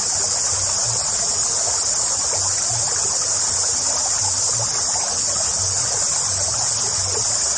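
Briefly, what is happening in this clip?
Loud, steady, high-pitched insect chorus.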